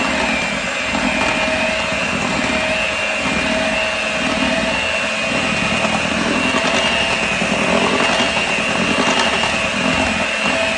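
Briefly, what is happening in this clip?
Electric mixer running steadily at speed, beating whipped cream into cream cheese in a bowl, with a constant motor whine.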